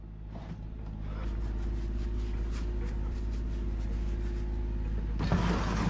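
An engine idling steadily with a low, even hum, with a few light taps. Near the end a loud burst of rustling and handling noise starts close by as gloved hands rummage among gear.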